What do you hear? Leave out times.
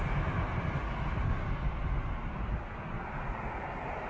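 Keikyu electric commuter train passing on the line.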